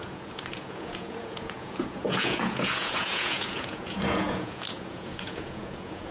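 A black-and-white cat and a ginger-and-white kitten wrestling on a cardboard floor: faint scuffling and scrabbling of paws and bodies on the cardboard, loudest in a flurry of scuffs about two and a half seconds in, then a few lighter scuffs and a sharp tap.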